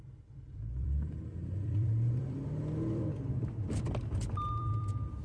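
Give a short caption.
Audi RS5's 4.2-litre V8 pulling away, rising in pitch.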